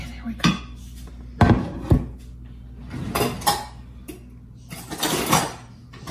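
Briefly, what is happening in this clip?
Kitchen clatter.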